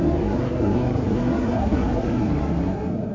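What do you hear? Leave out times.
Car engine running under load on a track, with the pitch shifting a little as the car changes speed, heard close from under the car along with tyre and road noise.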